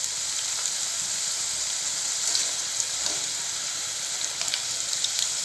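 Batter-coated ivy gourd pieces deep-frying in hot oil in a steel kadai on high flame: a steady sizzle with a few small pops, the pieces turning golden and nearly done.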